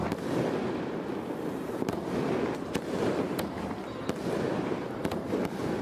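A fireworks display: dense, continuous crackling with sharp cracks scattered irregularly through it, several of them close together near the end.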